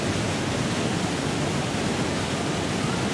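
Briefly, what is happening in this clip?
Niagara Falls pouring onto the rocks below: a loud, steady rush of falling water that does not let up.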